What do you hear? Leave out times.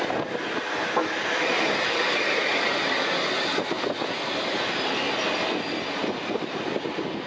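Coaches of a steam-hauled passenger train running past close by along a platform: a steady rumble and clatter of wheels over the rails.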